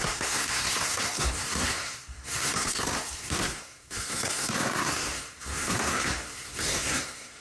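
Plastic bubble wrap rustling and crinkling as it is pulled back and bunched by hand, with many small sharp clicks, in waves that swell and fade every second or two.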